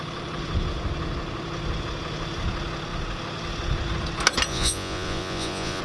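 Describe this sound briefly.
Tow truck engine idling steadily.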